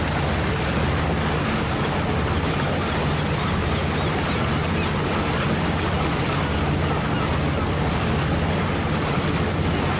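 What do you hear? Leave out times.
Boat engine running steadily, with a constant rush of water along the hull and wind on the microphone.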